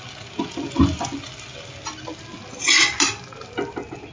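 A steel spoon scraping and knocking in a metal kadai as cooked greens are scooped out, in scattered soft strokes with a low thump about a second in and a loud double clatter about three seconds in.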